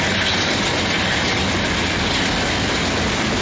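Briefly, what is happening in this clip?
Double-stack intermodal well cars rolling past, giving a steady noise of steel wheels on rail.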